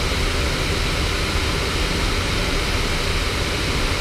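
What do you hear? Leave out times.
Steady rush of airflow over a glider's canopy in flight, heard inside the cockpit.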